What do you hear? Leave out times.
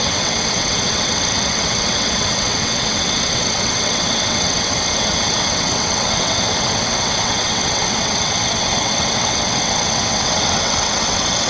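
Night chorus of singing insects, crickets and katydids among them. It is a steady, unbroken layer of high trills at several pitches, with the highest one pulsing rapidly and evenly.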